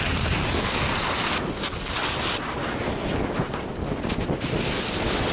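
Wind buffeting the microphone, with a few sharp clicks and knocks of tools on metal about one and a half seconds in, near the middle and near the end.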